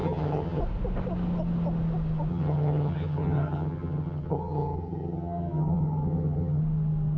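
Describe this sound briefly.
Nissan 350Z's 3.5-litre V6, freshly tuned, heard from inside the cabin pulling through the gears of its manual gearbox.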